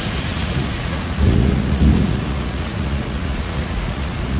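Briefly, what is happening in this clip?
Steady rain falling.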